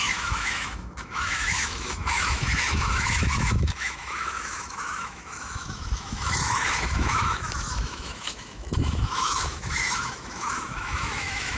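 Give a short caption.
A WLtoys A959-B 1/18-scale electric RC car being driven in short throttle bursts: its motor whirs and its tyres scrabble and skid over a rough, uneven surface as the car slides about.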